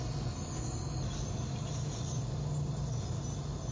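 Steady hiss with a low hum underneath and a faint, high, thin whine: dental clinic equipment and ventilation running while a dental instrument is in use.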